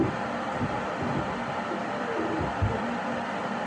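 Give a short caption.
A kettle heating water, giving a steady rushing hiss.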